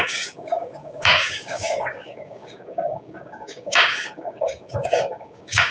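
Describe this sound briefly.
Kitchen knife slicing a peeled cucumber on a wooden cutting board: irregular sharp taps as the blade meets the board.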